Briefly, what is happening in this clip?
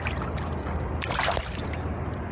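River water sloshing and trickling in rocky shallows.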